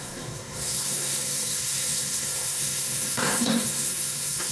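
Spices mixed in water poured into hot oil in a pan, bursting into a steady sizzle less than a second in. Near the end a single sharp, ringing clank of a steel utensil being set down.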